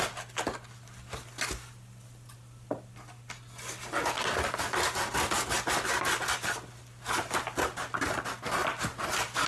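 Scissors cutting through a thick brown paper mailing bag, the stiff paper crackling and crinkling as it is cut and handled, in three spells with short pauses between. The scissors are not very good and cut the paper unevenly.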